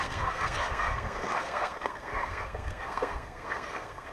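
Shallow seawater sloshing and lapping with wind on the microphone, under the steady whir of a spinning reel being cranked.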